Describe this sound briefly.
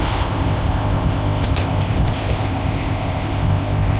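Wright-bodied DAF double-decker bus's diesel engine running steadily, a low rumble heard from inside the driver's cab.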